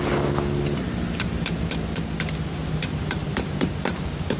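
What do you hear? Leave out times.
A small hammer driving a tent stake into the ground with sharp, clicking strikes. A few light taps come first.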